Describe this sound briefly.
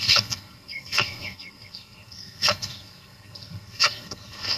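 Large knife chopping through an onion and knocking on a thick wooden chopping block.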